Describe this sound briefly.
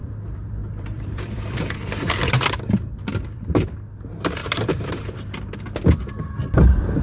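Hands handling a plastic dashboard gauge pod and an antenna cable: scattered clicks, taps and rustles of plastic and cable.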